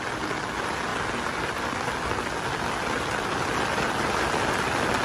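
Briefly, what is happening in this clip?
Steady rain falling on a wet wooden deck.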